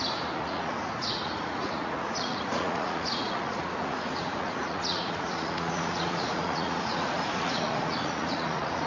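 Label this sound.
bird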